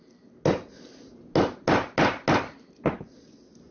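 Small plastic-faced watch repair hammer tapping a snap-on watch case back into place: one tap, then four quick taps about a third of a second apart, and a lighter final tap. The case back is stubborn to seat on a cheap watch with loose tolerances.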